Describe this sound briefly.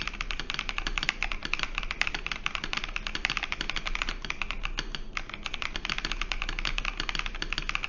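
Continuous typing on a KBD67 Lite R2 mechanical keyboard built with a polycarbonate plate, full foam, Holy Boba tactile switches lubed with Tribosys 3203, and PBT keycaps: a dense, even run of keystrokes with no pauses.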